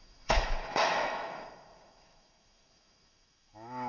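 Two shotgun shots about half a second apart, the first the louder, each echoing away through the woods over about a second.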